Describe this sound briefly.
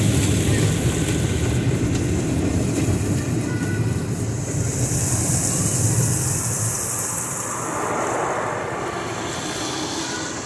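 Automatic car wash heard from inside the car's cabin: a steady low rumble of the wash machinery, with two spells of high hissing as water jets spray the car.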